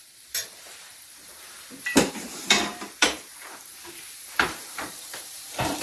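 Scrambled eggs sizzling faintly in a stainless-steel skillet, with about seven sharp clicks of metal utensils against the pan and dishes.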